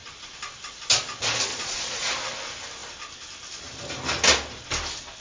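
Kitchen handling noises: sharp knocks and clatters with dull thuds, one about half a second in and the loudest about four seconds in.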